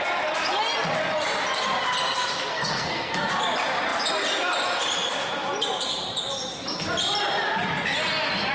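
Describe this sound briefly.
Basketball game play: a basketball dribbling and bouncing on the hardwood court in quick, repeated thuds, with players' and spectators' voices calling out, echoing in the gymnasium.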